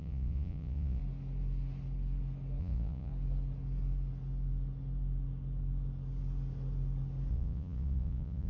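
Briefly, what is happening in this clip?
A boat's engine running steadily with a deep, constant drone and a slight regular pulsing in loudness.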